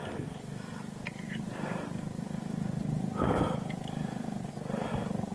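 Bicycle rolling along a paved lane, its tyres and drivetrain making a steady low buzzing hum with a fine fast ticking texture. There is a brief louder rumble about three and a half seconds in.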